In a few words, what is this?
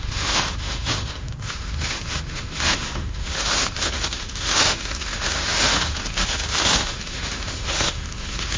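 plastic bag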